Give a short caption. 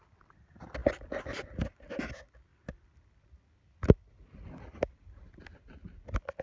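Footsteps on a dry dirt and leaf-litter trail: irregular crunches and scuffs.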